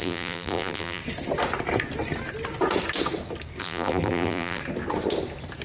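Horizontal window blind slats rattling and clacking against each other as a toddler grabs and pulls on them, in irregular clicks and rattles.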